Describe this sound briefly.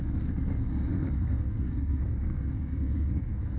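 Honda CB500X parallel-twin motorcycle cruising at highway speed: steady wind rush over the microphone with the engine's drone beneath it, holding an even pace with no gear changes.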